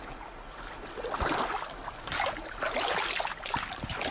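Water splashing and sloshing in irregular bursts, growing louder from about one and a half seconds in.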